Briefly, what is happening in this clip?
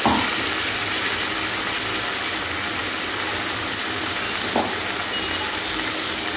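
Chicken curry masala sizzling in a kadai as spiced water is poured in.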